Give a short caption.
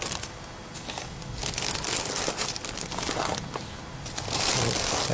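Clear plastic bag crinkling in irregular bursts as it is gathered by hand and twisted shut to seal it airtight.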